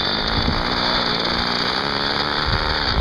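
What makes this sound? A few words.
model airplane engine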